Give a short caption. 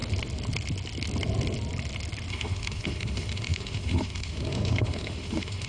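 Underwater sound picked up by a camera held below the surface on a coral reef: a steady low rumble of moving water with scattered sharp clicks and crackles, and a few louder knocks.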